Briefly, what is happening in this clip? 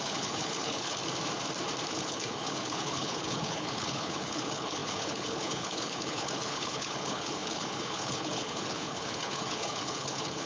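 Hail pelting a van's roof and windshield, heard from inside the van: a dense, steady clatter of countless small impacts.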